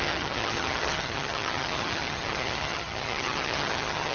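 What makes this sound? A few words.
surf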